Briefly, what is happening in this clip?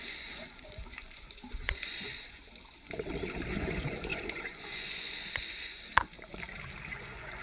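Scuba diver breathing through a regulator underwater: a hissing inhale.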